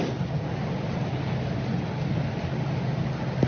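HO-scale model train running along the track: a steady low hum and rumble from the locomotive's motor and wheels, with one faint click near the end.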